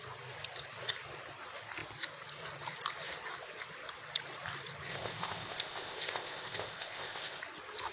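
Eating sounds: wet mouth clicks and lip-smacking from chewing grilled chicken, with soft tearing as the meat is pulled off the bone by hand. Many short clicks, one louder one about two-thirds of the way through.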